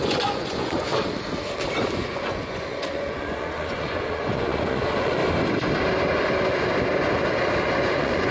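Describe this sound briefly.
Timberpro 840B forwarder's diesel engine running steadily.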